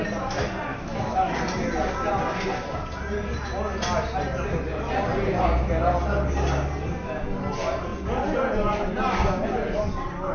The Dorset, Cafe, Brighton - The Dorset, Cafe - Friday Afternoon
Friday afternoon, The Dorset Cafe, Brighton
5 February 2010, ~19:00